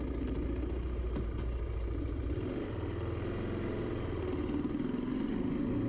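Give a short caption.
Zongshen RX3 motorcycle's single-cylinder engine running at road speed, under a steady rush of wind on the microphone.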